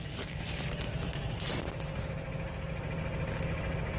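Tractor engine idling, a steady low hum, with a few light knocks and scuffs of handling close by.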